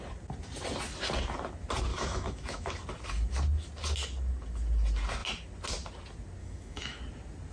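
Paper and card packaging of a watch band being handled and opened by hand: faint rustling with scattered small clicks and taps, two sharper clicks in the middle.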